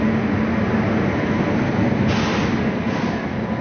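Amrit Bharat Express passenger coaches rolling slowly along the platform, with a steady rumble and hum. Two short hisses come past halfway and again about three seconds in.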